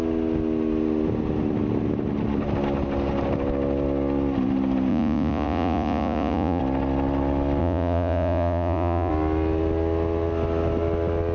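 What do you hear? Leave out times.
Sport motorcycle engine at track speed, the revs climbing and falling over and over as the bike is shifted up through the gears and slowed for corners, with a few sharp drops where the pitch breaks off and builds again.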